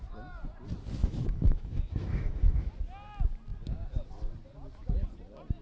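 Men's voices shouting and calling out across a football pitch during play, in short separate calls, with irregular low thuds underneath.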